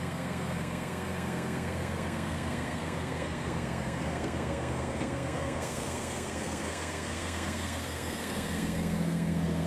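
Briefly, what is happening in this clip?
Class 158 diesel multiple unit departing: its underfloor diesel engines run under power as the four coaches pass close by, with clicking of wheels over rail joints.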